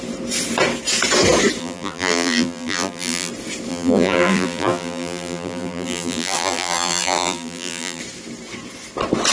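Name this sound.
ladle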